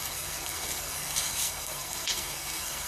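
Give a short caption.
Chicken and vegetables sizzling in a wire grill basket over wood embers, a steady hiss with scattered sharp pops.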